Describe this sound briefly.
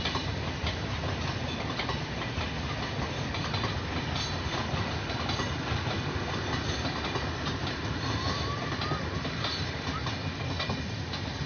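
Passenger train of coaches running past: a steady rumble with the clickety-clack of wheels over rail joints.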